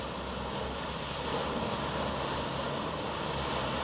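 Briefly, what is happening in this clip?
4x4 vehicle driving through deep water.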